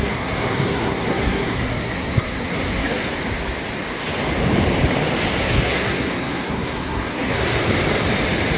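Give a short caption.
Surf washing up on a sandy beach, with wind gusting on the microphone.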